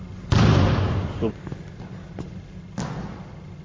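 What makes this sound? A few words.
basketball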